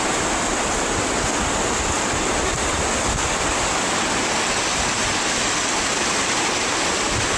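Steady rush of flowing river water, with wind buffeting the microphone in uneven low rumbles.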